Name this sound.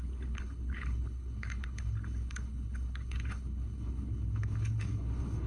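plastic parts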